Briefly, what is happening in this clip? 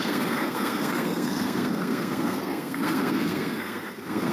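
Skis sliding and carving down a groomed piste, with wind rushing over the camera microphone. The ski edges scrape louder in several surges at the turns.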